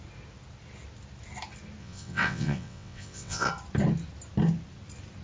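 Raw chicken being cut with kitchen scissors and handled on a plastic cutting board: after a quiet start, a run of about six short wet slaps and clicks, roughly half a second apart, in the second half.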